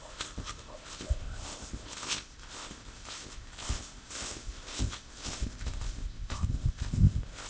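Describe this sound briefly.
A person walking over grass and loose, freshly plowed soil: a steady run of footsteps with the brush of grass underfoot.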